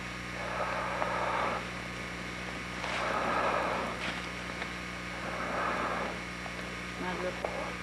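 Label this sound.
breathing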